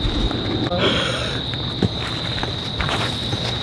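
Crickets chirring in a steady, high-pitched drone, with occasional soft rustles and a couple of light knocks from people moving about on grass.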